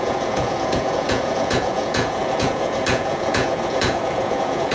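Hand hammer striking hot steel on an anvil in a steady rhythm, about two blows a second, over the steady running of a forced-air propane forge burner and blower.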